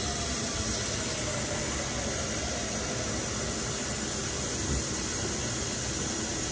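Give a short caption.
Tap water running steadily from a kitchen faucet into a saucepan as it fills.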